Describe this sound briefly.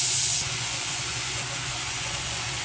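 Food sizzling in a frying pan, a steady dense hiss, over a steady low hum.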